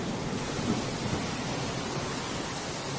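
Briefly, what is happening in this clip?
Steady rain falling through a thunderstorm, with thunder rumbling several times.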